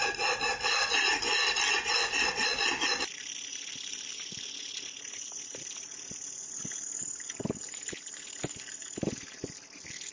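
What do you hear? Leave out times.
Steel chef's knife blade scraped across a clay brick to sharpen it, a dry rasping scrape.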